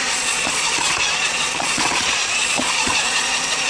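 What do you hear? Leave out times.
Cordless drill with a mixer paddle running in a bucket of damp fishing groundbait, churning the mix with many small gritty knocks.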